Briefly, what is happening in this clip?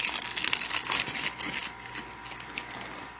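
A paper insert and a plastic DVD case being handled.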